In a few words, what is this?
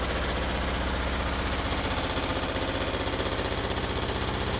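washing machine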